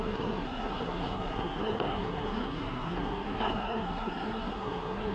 Raseiniai, Lithuania, sculpture
contact microphones on a metallic sculpture. raining.